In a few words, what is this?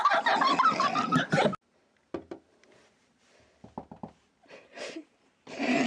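human voice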